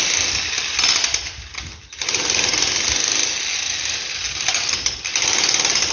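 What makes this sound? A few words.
cicada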